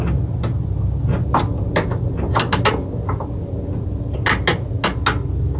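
Irregular sharp metal clicks and taps of a hand tool working the end fitting and clip of a truck's hood gas strut, over a low steady hum.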